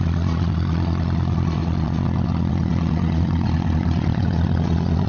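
Old farm tractor's engine running steadily as it drives along, with a low, even note. Past the middle the note turns into a regular low pulsing.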